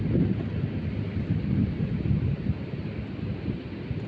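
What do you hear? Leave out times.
Wind buffeting the microphone, a low rumble that rises and falls in uneven gusts over a steady hiss.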